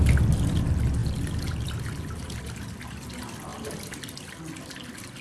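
Water trickling and splashing down a small homemade fountain of stacked plastic bottles filled with pebbles, dripping into a water-filled plastic bottle basin. It is a steady light trickle with many small drips and splashes.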